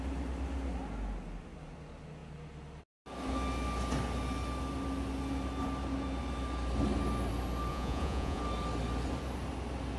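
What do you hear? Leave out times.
Komatsu PC200 excavator's diesel engine running steadily.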